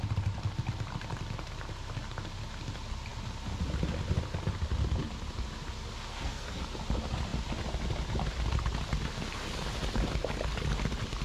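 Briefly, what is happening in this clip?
Wet flowable fill slurry pouring steadily down a concrete truck's chute and splashing into a trench, a continuous rain-like rushing. A low rumble runs underneath.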